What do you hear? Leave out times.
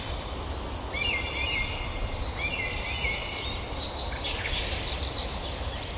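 Wild birds singing over a steady background hiss: a series of rapid trills and warbled phrases, one after another.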